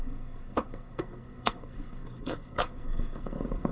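A handful of faint, sharp clicks, about five spread over two seconds starting near a second in, with light rustling between them.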